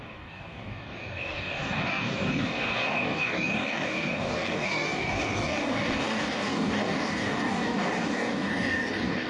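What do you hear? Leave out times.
Embraer 195 airliner's twin turbofan engines at take-off thrust as it lifts off and climbs out.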